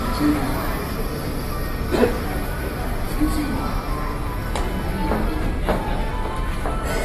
Taipei Main Station, Taipei city, Taiwan - SoundWalk